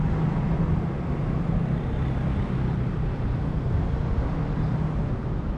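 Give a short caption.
City street traffic: a steady rumble of passing cars and other motor vehicles, engines and tyres running continuously.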